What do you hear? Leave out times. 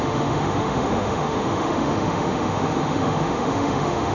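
Electric fan running: a steady, even whir with a faint constant hum underneath.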